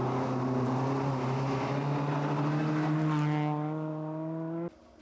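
Historic rally car's engine running hard at high revs as it comes through. The pitch holds, then climbs over the last couple of seconds, and the sound cuts off abruptly near the end.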